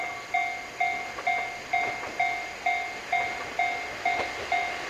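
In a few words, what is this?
level crossing bell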